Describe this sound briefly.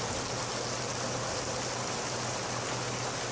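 Steady rushing noise with no events in it, over a faint low steady hum.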